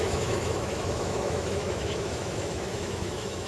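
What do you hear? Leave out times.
Keihan Ishiyama-Sakamoto Line electric train arriving at a station. Its running noise and the rumble of wheels on rail build slowly as it approaches, with a few sharp clacks from the wheels. The sound is loudest as it passes close.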